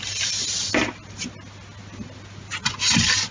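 Paper and cardstock handled by hand, rustling and sliding. There is a short tap about half a second in and more rustling near the end.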